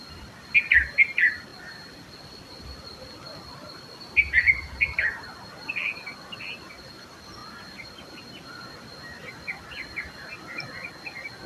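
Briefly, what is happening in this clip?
Red-vented bulbuls calling.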